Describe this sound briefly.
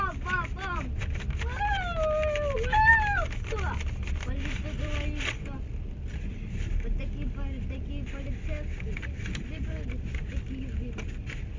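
Passenger train running, heard inside the carriage.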